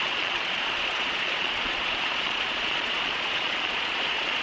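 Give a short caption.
Steady rush of shallow river water flowing over rocks in a riffle, an even hiss.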